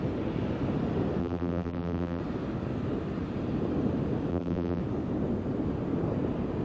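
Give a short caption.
Boeing 777-300ER's GE90 turbofan engines running.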